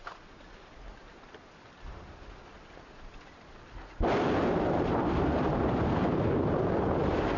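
Mount Etna erupting: a loud blast begins suddenly about four seconds in and rumbles on for about four seconds before fading near the end, over steady wind noise.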